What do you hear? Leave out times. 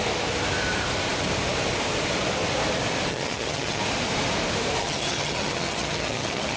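Steady shopping-mall ambience: a constant, even hiss-like din, with a faint murmur of voices under it.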